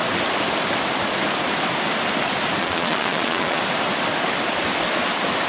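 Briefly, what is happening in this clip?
The Cimarron River, a fast mountain river, rushing over rocks and through rapids in a steady wash of water noise.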